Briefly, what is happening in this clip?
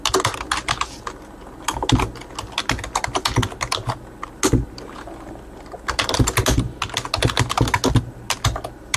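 Typing on a computer keyboard: runs of quick keystrokes with brief pauses between them.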